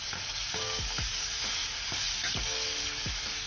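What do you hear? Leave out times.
Minced beef with onion and green bell pepper sizzling in a frying pan while a wooden spatula stirs it.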